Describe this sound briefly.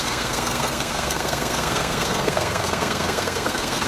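Pezzolato PTH500 tractor-driven wood chipper chewing through eucalyptus branches, a steady rattling, chopping noise over the Fiat 140-90 tractor's diesel engine working under load.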